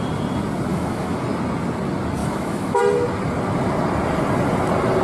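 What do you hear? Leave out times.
Buses running past with a steady engine and traffic noise.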